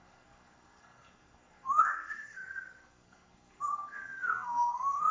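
Parrot whistling two phrases: a short whistle that slides up and holds about one and a half seconds in, then a longer one about three and a half seconds in that steps down, dips and climbs again.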